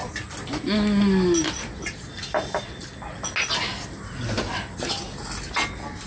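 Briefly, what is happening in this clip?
Spoons and plates clinking in scattered taps as people eat.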